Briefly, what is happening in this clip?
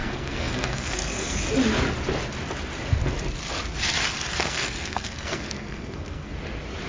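Thin plastic packets crinkling and rustling as spice sachets are opened and handled.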